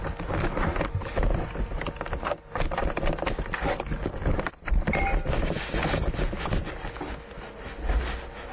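A dense, irregular clatter of knocks and clicks, with two brief drops near two and a half and four and a half seconds in.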